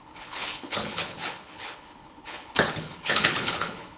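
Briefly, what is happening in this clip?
Toilet paper rustling in irregular bursts as a kitten paws and pulls at the unrolled strip.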